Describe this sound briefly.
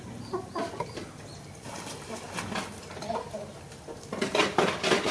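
Chickens clucking softly in the background.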